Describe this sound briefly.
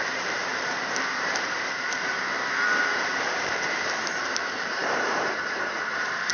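Ski-Doo MXZ snowmobile's two-stroke engine running steadily at cruising speed, heard from the rider's seat.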